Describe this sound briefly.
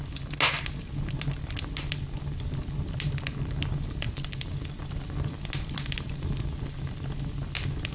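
Campfire of split logs burning: frequent small crackles over a steady low rumble.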